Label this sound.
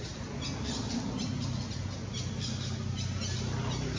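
animal calls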